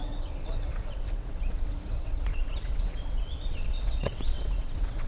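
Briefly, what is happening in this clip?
Songbirds calling in woodland, many short chirps and twitters overlapping, with occasional footsteps crunching on the path and a steady low rumble underneath.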